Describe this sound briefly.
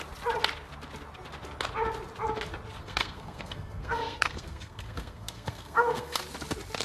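A dog barking: about seven short barks at uneven gaps. Under them come the soft thuds of a young horse's hooves loping on the dirt.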